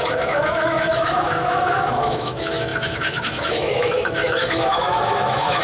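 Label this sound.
toothbrush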